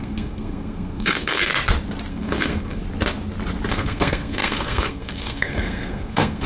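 Plastic shrink-wrap film on a CD sleeve crinkling and tearing as it is peeled off by hand: a dense burst about a second in, then scattered crackles.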